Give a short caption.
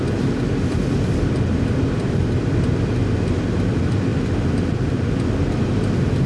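Cabin sound of a BMW M340i Touring's 3.0-litre inline-six at low speed, a steady low rumble that grows a little louder as the car speeds up. A few light clicks.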